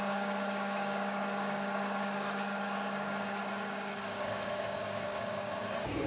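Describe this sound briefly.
7-inch metal-cutting bandsaw running steadily, its blade working through a metal workpiece, with a steady hum made of several tones over a grinding hiss.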